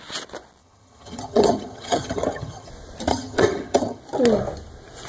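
Three sharp knocks on a hard surface about two seconds apart, the last the loudest, with brief falling voice sounds from children between them.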